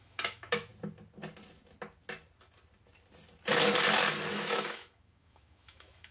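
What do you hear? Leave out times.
Light metal clicks and taps from a wrench being fitted onto a nut.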